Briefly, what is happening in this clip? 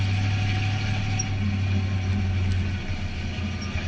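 Short-track race car engine heard from inside the cockpit.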